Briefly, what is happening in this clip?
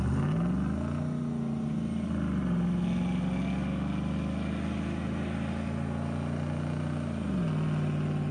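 V8 engines of lifted Jeeps revving hard under load as they pull against each other in a tug of war on snow.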